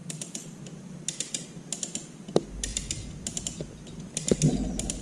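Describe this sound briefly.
Hand-operated Maasdam rope puller being cranked.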